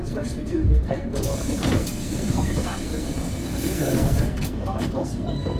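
Hiss of compressed air from a stationary MAN Lion's City CNG city bus, starting about one and a half seconds in, with a louder burst of air around four seconds in. Voices talk underneath.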